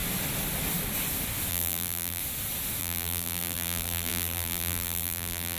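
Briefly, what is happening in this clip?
Steady hiss and rumble of a car-body paint line.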